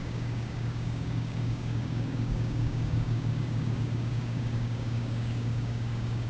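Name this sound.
machine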